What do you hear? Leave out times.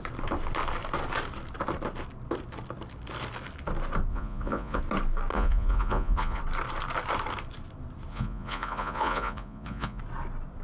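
A cardboard trading-card box being opened by hand and its foil-wrapped packs handled and torn: crinkling wrapper and short ripping sounds.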